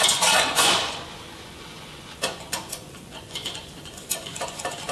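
Metal clatter as a wire bakeware rack and its brackets are handled, with one sharp clank about a second in, then scattered light metallic clicks and ticks.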